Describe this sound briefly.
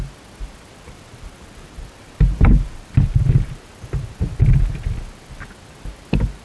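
Dull, muffled underwater thumps and knocks as rock bass and bluegill bump against a GoPro in its waterproof housing and the wire mesh of a minnow trap. A few faint ticks come first.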